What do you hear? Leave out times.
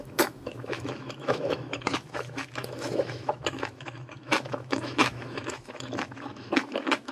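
Close-miked eating.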